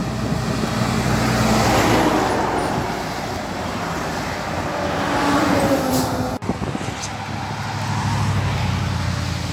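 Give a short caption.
Heavy diesel trucks passing on a highway: engines running and tyre noise swelling and fading several times as each truck goes by.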